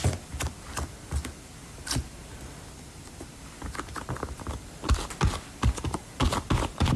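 Hands patting and pressing air-dry foam clay down over a gumdrop form: a run of light taps and clicks, sparse at first and coming quicker and louder in the last couple of seconds.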